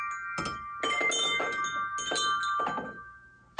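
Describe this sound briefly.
Tube wind chime jangling as it is handled and hung up: the tubes clink together several times and ring on.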